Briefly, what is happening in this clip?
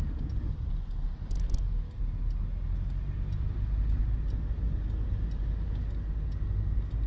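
Cabin sound of a Citroën BX 14 RE driving in city traffic.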